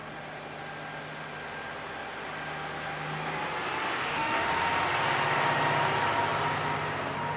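A vehicle approaching and passing. Its sound swells to a peak about five and a half seconds in, then begins to fade. A steady whine and a low hum are carried over the noise.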